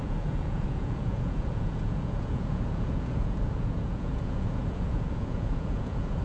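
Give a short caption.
Jaguar XF 2.7 V6 diesel driving, a steady drone of engine and tyre-and-road noise that is strongest in the low end.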